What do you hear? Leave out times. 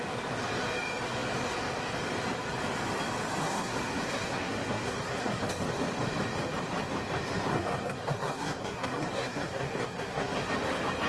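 Freight cars of a long coal train rolling past, with a steady rumble and a constant run of clicks from the steel wheels passing over the rails.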